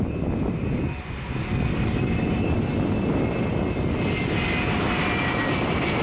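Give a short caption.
Airbus A380's four Engine Alliance GP7200 turbofans landing: a steady jet noise with a high whine that falls in pitch as the airliner passes close.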